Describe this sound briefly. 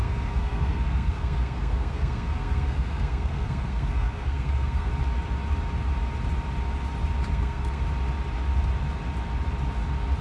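Airbus A320 cabin noise while taxiing: a steady low rumble with a faint, constant whine above it.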